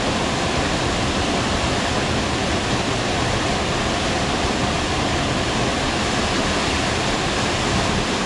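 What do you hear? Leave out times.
Waterfall pouring into a rock plunge pool.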